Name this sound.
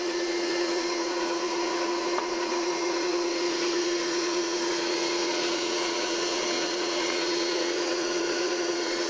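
meat grinder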